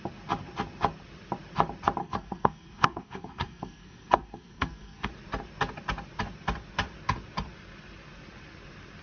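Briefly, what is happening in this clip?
Kitchen knife chopping pickled yellow radish (danmuji) on a wooden cutting board.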